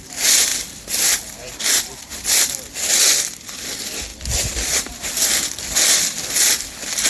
Sound effects > Human sounds and actions
FEETHmn-Samsung Galaxy Smartphone, CU Footsteps, Leaves Nicholas Judy TDC
Footsteps on leaves. Recorded at Hanover Pines Christmas Tree Farm. Some indistinct vocals in background.
leaf, footsteps, rustle, leaves, Phone-recording, foley